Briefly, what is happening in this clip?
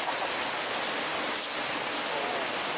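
Whitewater rapids of a stream rushing steadily.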